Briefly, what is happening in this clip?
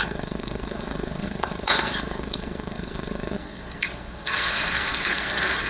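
Oil sizzling in a frying pan as pieces of fish coated in beaten egg are spooned in.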